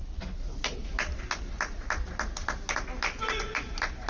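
Sparse hand clapping from a few spectators, separate claps about three a second, starting about a second in: applause for a point awarded in the kendo bout.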